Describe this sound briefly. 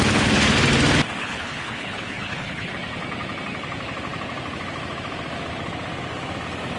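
Autorickshaw engine running close by as it pushes through flood water, with water splashing.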